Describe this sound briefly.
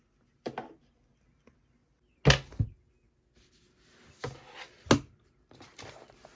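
Books being handled on a wooden desk: several sharp knocks as they are set down and moved.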